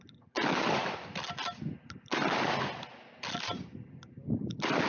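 Templeton Arms T1000 12-gauge shotgun fired four times, about one to one and a half seconds apart. Each blast trails off in a fading echo, and there are short sharp clicks between the shots.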